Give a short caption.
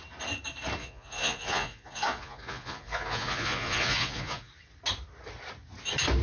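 Scattered knocks and clatter, several separate sharp hits.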